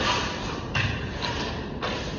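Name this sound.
plaster tool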